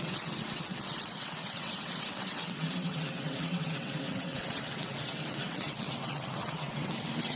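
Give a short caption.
Metal shopping cart rolling over parking-lot asphalt, its wheels and wire basket rattling steadily, with a low car-engine hum from the lot coming and going.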